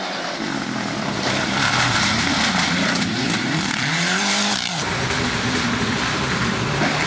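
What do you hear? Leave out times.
Rally cars going flat out on a gravel stage in several separate passes, among them a Subaru Impreza and a Ford Escort Mk2. Each engine revs hard, drops at the gear changes and climbs again as the car accelerates by.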